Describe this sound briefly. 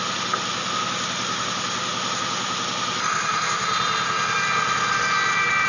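A large vertical band saw running steadily while a short hardwood log is pushed through the blade and sawn into slabs.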